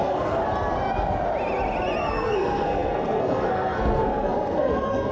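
Crowd of spectators shouting and chattering, many voices overlapping into a steady din, with one high wavering call standing out for about a second near the middle.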